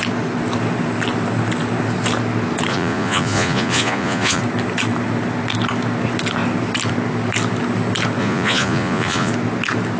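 Plastic wrapper around a bagel crinkling in short sharp crackles, about two a second, as a plush toy is pushed into it to pretend it is eating.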